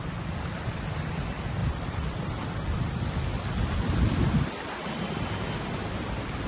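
Steady rushing noise of floodwater mixed with wind buffeting the microphone, as from a vehicle moving through a flooded street. The low rumble drops off suddenly about four and a half seconds in.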